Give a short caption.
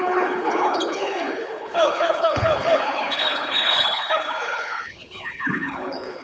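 A basketball bouncing on a hardwood gym floor.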